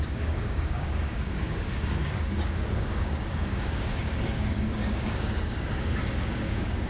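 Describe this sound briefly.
Covered hopper cars of a Kansas City Southern grain train rolling slowly past on the grade: a steady low rumble of wheels on rail.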